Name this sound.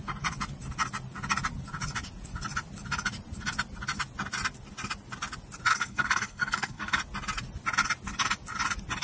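marker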